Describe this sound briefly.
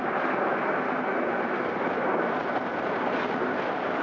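Singapore Airlines Airbus A380's four Rolls-Royce Trent 900 turbofan engines making steady jet noise as the airliner climbs out overhead after takeoff.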